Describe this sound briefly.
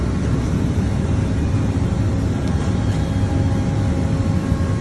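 Steady low rumble of factory background noise.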